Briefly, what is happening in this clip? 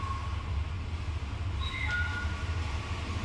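522-cubic-inch big-block Chevrolet V8 running steadily on an engine dyno, a deep, even rumble, with a few short high squeaks over it.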